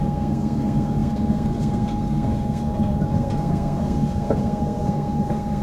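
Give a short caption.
Inside a Comeng electric suburban train braking to a stop at a station.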